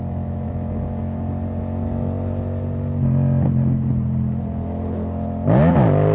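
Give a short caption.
2017 Yamaha MT-07's parallel-twin engine through an Akrapovic titanium exhaust with the dB killer removed, running under way at fairly steady revs. Its pitch steps up and down several times as the throttle or gear changes.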